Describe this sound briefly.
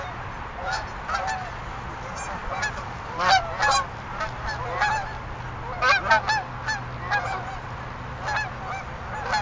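Birds calling.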